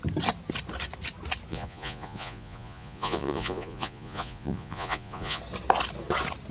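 Metal spoon clicking and scraping against a metal bowl in quick, irregular strokes while stirring flour into a wet mixture.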